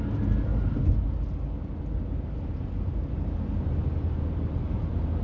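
Steady low road noise inside a car's cabin at highway speed: tyres on the pavement and the engine running.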